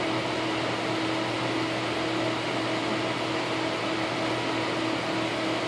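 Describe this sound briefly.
Desktop PC cooling fans running steadily at about half speed, an even whir with a low steady hum, while the graphics card is under full-load stress testing.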